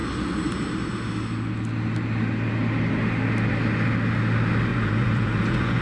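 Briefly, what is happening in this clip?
Steady engine noise of motor vehicles on an airport apron, with a low steady hum.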